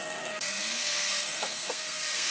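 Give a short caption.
Electric angle grinder fitted with a sanding disc running and sanding wood.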